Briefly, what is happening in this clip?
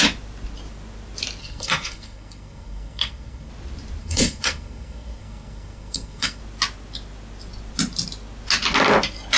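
Plastic casing and circuit board of a plug-in ultrasonic insect repeller being handled during a teardown.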